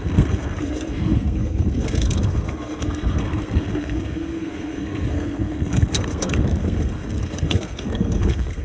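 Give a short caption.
Wind buffeting the microphone of a moving mountain bike, over the steady rumble of its tyres rolling on the road, with scattered clicks and rattles from the bike.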